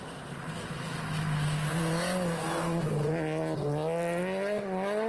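Peugeot 208 rally car's engine running hard as the car comes closer and passes. Its note grows louder from about a second in, then climbs and drops back several times as the driver changes gear.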